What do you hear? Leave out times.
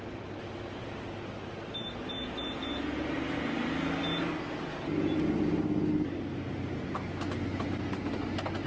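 Gas pump keypad beeping as its buttons are pressed.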